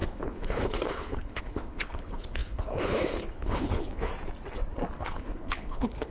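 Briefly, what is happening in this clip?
Close-miked eating of sauced spicy skewers.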